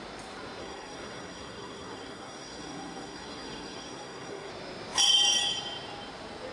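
Altar bell struck once about five seconds in, a bright ringing of several high tones that dies away within about a second, marking the consecration as the priests bow at the altar. Before it there is only a steady church room hum.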